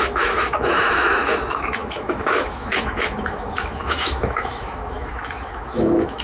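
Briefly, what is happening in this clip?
Soft sniffing breaths as a whole durian is held to the nose and smelled, among scattered sharp clicks and ticks.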